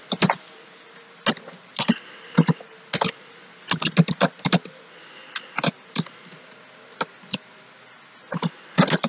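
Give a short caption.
Computer keyboard typing: sharp keystroke clicks in short irregular bursts, with brief pauses between them.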